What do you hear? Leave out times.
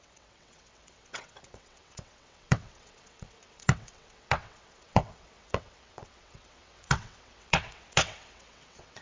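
Kindling being split on a wooden chopping block.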